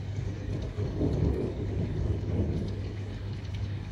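Distant thunder rumbling, swelling about a second in and rolling away by about three seconds, over a steady low hum.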